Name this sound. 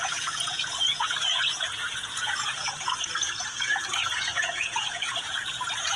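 birds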